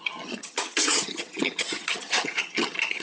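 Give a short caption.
Close-miked chewing of a mouthful of rice topped with raw yellowtail sashimi.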